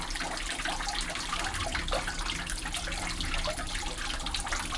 Florac, Rue du Four, fountain under the church / fontaine sous l'église
Florac, France, 12 July 2011